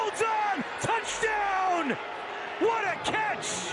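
Excited male voices of television commentators calling out over a touchdown catch, in short rising and falling exclamations. A short hissing burst comes near the end.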